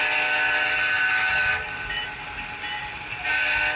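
Horn of an HO-scale model Conrail Dash 8 diesel locomotive, played by its sound decoder: one long blast that stops about two seconds in, then a short blast near the end.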